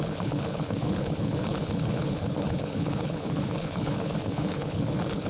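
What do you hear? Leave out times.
Steady hiss and crackle of surface noise from an Edison Kinetophone phonograph-cylinder soundtrack, with no voices.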